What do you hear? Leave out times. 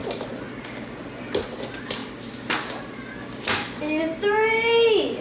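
Sharp knocks and clicks of a child's kick scooter on a wood floor, half a dozen scattered through.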